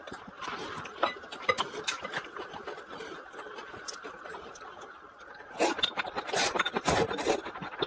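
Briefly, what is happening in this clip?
Close-miked eating sounds.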